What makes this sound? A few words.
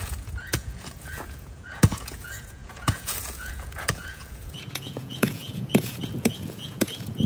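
concrete breaking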